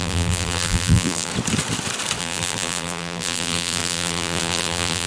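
Plastic bag crinkling as dry whole spices (bay leaves, roots, seeds) are shaken out of it into an aluminium pot, with a dull knock about a second in.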